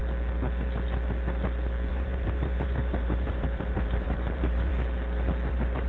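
Steady low electrical hum with a faint constant tone above it and light hiss: the background noise of a voice recording during a pause in speech.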